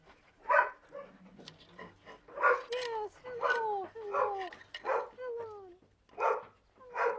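Dogs whining at a cage grate: about eight short, downward-sliding whines in an irregular string as they press toward a hand petting them through the bars.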